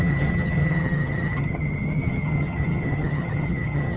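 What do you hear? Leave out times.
Wind rushing over the microphone in paraglider flight.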